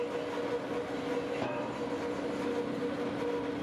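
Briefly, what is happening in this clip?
Steady hum and rushing noise of cast iron foundry machinery, with a low and a high steady tone running through it.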